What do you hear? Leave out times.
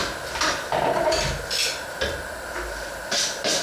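Kitchen clatter: about eight short, light knocks and clinks as dishes and utensils are handled at the sink and counter.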